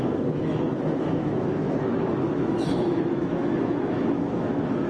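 Twin-engine jet airliner flying low overhead, its engines making a loud, steady rumble. A short high chirp sounds about three seconds in.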